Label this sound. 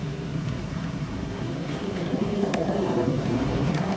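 vehicle engine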